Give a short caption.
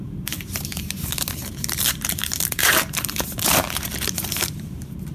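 A paper trading-card pack wrapper being torn open and crinkled.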